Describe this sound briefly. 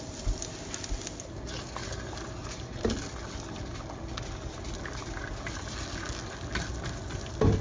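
Butter and beaten eggs sizzling in a frying pan while being stirred, with several knocks of utensils against the pan.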